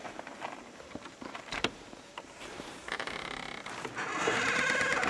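Scattered clicks and a sharp knock as a log shrine's wooden door is handled and opened. Then loud wooden creaking from about three seconds in, getting louder near the end.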